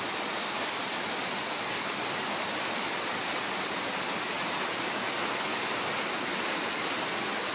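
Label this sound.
waterfall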